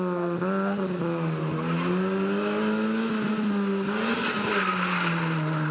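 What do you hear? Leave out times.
Small Fiat Cinquecento hatchback's engine held at high revs in a low gear.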